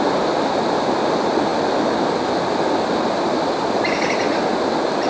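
Steady rush of flowing river water, with a short bird chirp about four seconds in and a fainter one a second later.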